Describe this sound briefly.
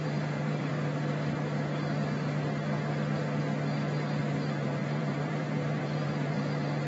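A steady low mechanical hum with a faint hiss, unchanging throughout.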